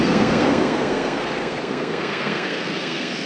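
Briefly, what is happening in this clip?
Surf breaking and washing up a shingle beach.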